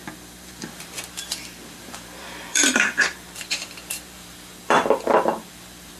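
Glass clinks and knocks from a glass bottle being capped and set down on a counter beside a small glass measuring cup: a few light clicks, a cluster of clinks about three seconds in, and a sharp knock with rattling clinks about five seconds in.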